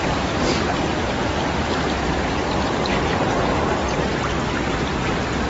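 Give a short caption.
Shallow stream trickling over pebbles, a steady even rush of water.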